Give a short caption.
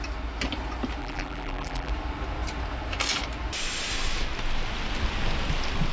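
Heavy rain pouring down, a steady hiss of rain on the ground and on parked vehicles.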